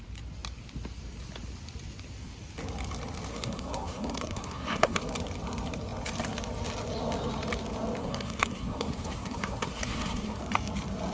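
Food sizzling in a small stainless steel pot over a wood fire, starting about two and a half seconds in as cooked rice is tipped in and stirred, with scattered sharp clicks.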